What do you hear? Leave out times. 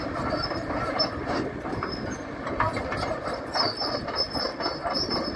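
Case 9040B crawler excavator working: its diesel engine runs steadily under hydraulic load.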